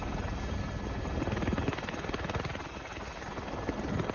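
Helicopter noise from inside the cabin: a steady low rumble with uneven buffeting.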